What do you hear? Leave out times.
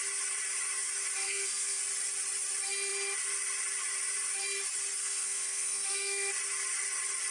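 CNC engraving machine's high-speed spindle milling a brass die with a fine engraving bit.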